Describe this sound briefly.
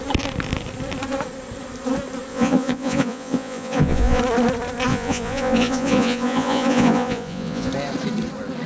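Honey bees from an opened hive buzzing in large numbers: a dense, steady, slightly wavering hum. Occasional knocks come as the wooden hive frames and boxes are handled.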